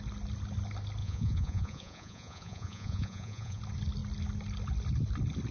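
Small stone birdbath fountain running: water bubbling up in the upper boulder basin and trickling and splashing steadily down into the lower basin. Low rumbles swell over it about a second in and again near the end.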